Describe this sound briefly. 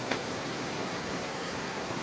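Shallow rocky river rushing steadily, running high and fast after rain.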